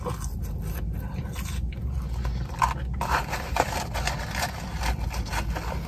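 Close-up chewing of fries, with irregular small crackles and clicks and a couple of louder ones about three and four seconds in, over a low steady hum.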